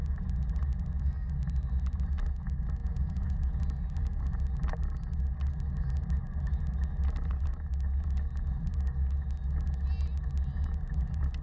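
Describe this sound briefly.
Steady low rumble of wind and road vibration picked up by a camera mounted on a moving Taga 2.0 bike stroller, with scattered faint ticks.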